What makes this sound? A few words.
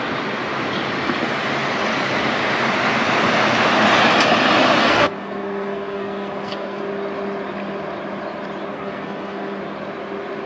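ambient noise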